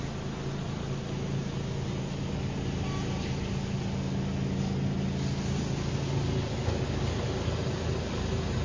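Iveco Stralis Hi-Way AS440S46 diesel engine idling steadily at about 500 rpm, heard from inside the cab.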